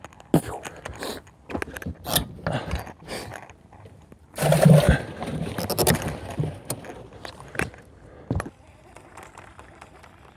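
Scattered knocks, clicks and clatter of handling gear on a bass boat's deck, with a louder noisy burst about halfway through.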